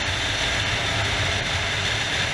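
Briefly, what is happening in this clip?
Motorcycle cruising at steady freeway speed: a constant rush of wind over the microphone mixed with the engine's drone and tyre noise, without change in pace.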